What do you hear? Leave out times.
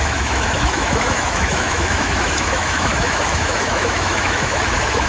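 Shallow stream running over a gravel riffle: a steady rushing and babbling.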